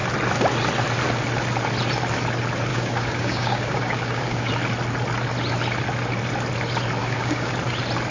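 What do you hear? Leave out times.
Water trickling and splashing steadily from a small filtered pond, with many small drip-like ticks and a low steady hum underneath.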